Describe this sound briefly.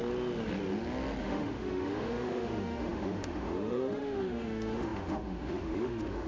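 Kawasaki Z H2's supercharged inline-four, heard from the rider's seat through an aftermarket titanium exhaust.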